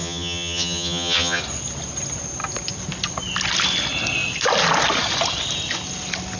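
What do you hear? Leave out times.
Water sloshing and trickling, with scattered knocks and a few splashes, as a fishing net is worked by hand in the river.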